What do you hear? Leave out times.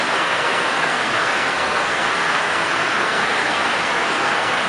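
Creek water rushing steadily over a low rock ledge across the stream, an even, unchanging rush of water.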